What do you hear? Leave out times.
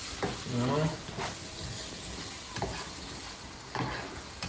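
Carrots and rendang paste sizzling steadily in a hot frying pan as they are stir-fried.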